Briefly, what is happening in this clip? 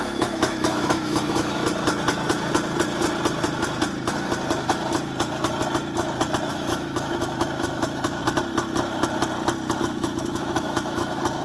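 WSK 125 Lelek's two-stroke single-cylinder motorcycle engine starting.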